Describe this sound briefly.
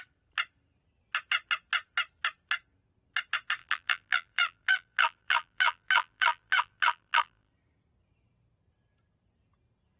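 Wooden box turkey call scraped by hand, giving sharp hen-turkey yelps.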